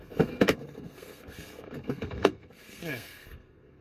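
A plastic trim piece being pushed and snapped into place in a car's trunk: a series of sharp plastic clicks and knocks, with a short falling creak about three seconds in.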